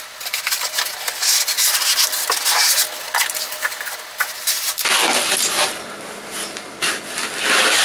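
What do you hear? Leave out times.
Packaging being handled: bubble wrap crinkling and plastic rustling with small clicks.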